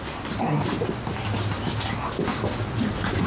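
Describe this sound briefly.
Shih Tzu puppies play-fighting with an adult dog: small whimpers among scuffling and light clicks of paws and claws on a laminate floor.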